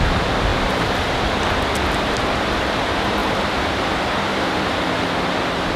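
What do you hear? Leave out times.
A fast river rushing steadily below.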